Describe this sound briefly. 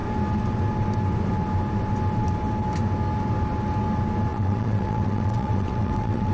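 Cabin noise of a Boeing 787-9 heard inside the cabin, its Rolls-Royce Trent 1000 engines running with a low rumble and a steady whine, during a go-around.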